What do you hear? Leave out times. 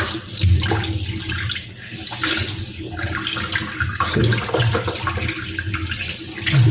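Tap water running into a sink while a coarse canister-filter foam sponge is rinsed and squeezed under the stream, with irregular splashing surges as the water hits the sponge and hands.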